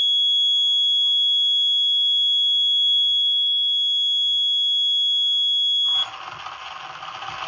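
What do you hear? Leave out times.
Piezo buzzer on an Arduino accident-detection robot car sounding a steady, high-pitched alarm tone.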